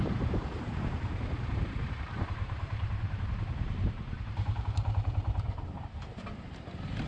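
Royal Enfield Himalayan 411's single-cylinder engine running at low speed through traffic, its exhaust beat pulsing steadily.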